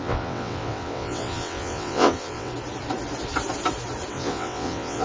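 Food sizzling in a skillet on a gas stove, the pan juices nearly cooked off. The sizzle gets suddenly louder when the lid comes off about a second in. A metal spoon clinks against the pan, loudest once a little after that, then stirs with lighter ticks.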